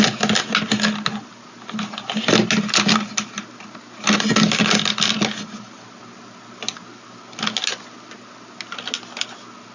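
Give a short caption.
Handling noise from two small plastic portable radios, a Tecsun PL-606 and a Studebaker cassette player, turned over together in the hands.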